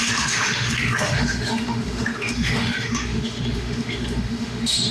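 Soy-sauce marinade draining from chicken gizzards through a metal mesh strainer into a stainless steel bowl: a trickle that dies down to scattered drips, with one short sharp clink near the end.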